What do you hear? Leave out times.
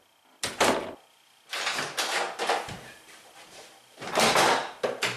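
A door opening and closing.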